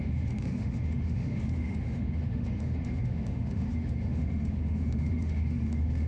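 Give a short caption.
Steady low rumble of a Nozomi Shinkansen bullet train running at speed, heard inside the passenger cabin.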